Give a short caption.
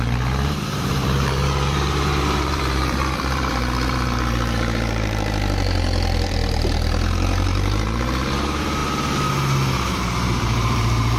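Farm tractor's diesel engine running hard under load as it hauls a rotavator up out of a flooded field onto a raised road.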